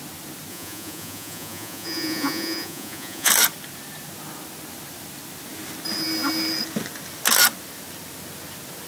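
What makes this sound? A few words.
camera shutter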